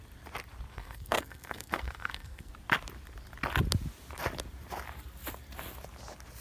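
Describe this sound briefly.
Footsteps of someone walking on a dry path of dirt, stones and dry grass, a steady walking pace of short crunching steps.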